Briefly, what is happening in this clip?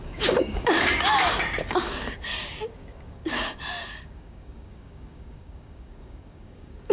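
A young woman's pained cries and sharp gasps in several short bursts.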